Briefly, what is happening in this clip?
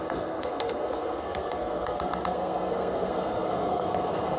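Clicks of the push buttons on an LED moving head light's control panel, pressed again and again to scroll through its menu, over a steady hum.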